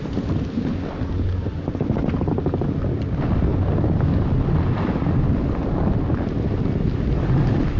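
Wind rushing over an action camera's microphone while skiing downhill, over the hiss of skis sliding on snow, with a louder patch of scraping about one and a half seconds in.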